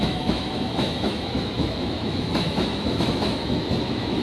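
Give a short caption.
Electric commuter train running along the platform: the rumble of the cars and the clack of wheels over rail joints, with a steady high squeal throughout.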